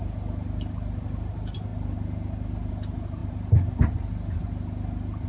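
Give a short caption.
A steady low mechanical hum, like a running motor.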